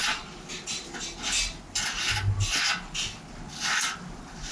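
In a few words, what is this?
bicycle freewheel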